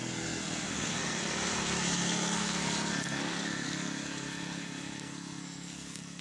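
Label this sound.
vehicle engine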